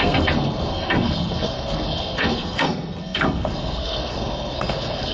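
Irregular sharp clicks and knocks, about six of them with the loudest about two and a half seconds in, from hand work tightening a part on the steel underside of a grain cart, over a steady low hum.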